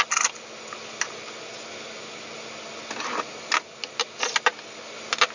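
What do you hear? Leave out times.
Plastic makeup compacts, jars and tubes clicking and clattering as they are picked up, handled and set down on a vanity top. The light knocks come irregularly, sometimes in quick flurries.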